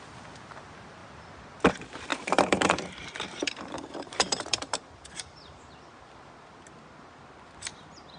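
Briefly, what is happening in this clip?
Metal poles and fittings of a folding camp chair clattering and clicking against each other and a wooden deck as the chair is unpacked and assembled.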